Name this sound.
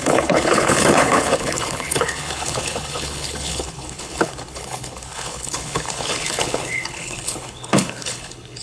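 twigs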